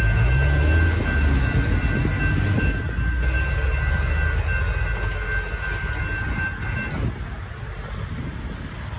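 Union Pacific double-stack intermodal freight train rolling past, its low rumble fading, with a steady high-pitched ringing that cuts off about seven seconds in.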